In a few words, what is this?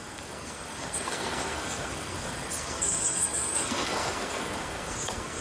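water, birds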